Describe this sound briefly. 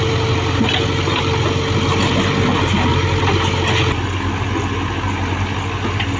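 JCB 3DX backhoe loader's diesel engine running steadily while the backhoe arm digs mud, with a few sharp knocks from the bucket and soil.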